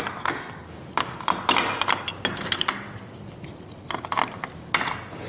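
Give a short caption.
Large plastic toy building bricks clicking as they are picked up and pressed onto a baseplate: a string of short, irregular clicks and clacks.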